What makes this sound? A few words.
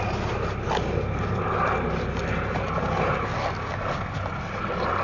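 helicopter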